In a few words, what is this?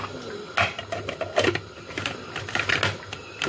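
food chopper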